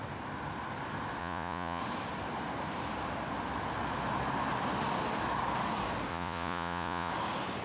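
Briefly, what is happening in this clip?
Road traffic under a concrete overpass.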